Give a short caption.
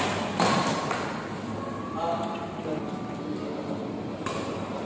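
Badminton rackets striking a shuttlecock during a doubles rally.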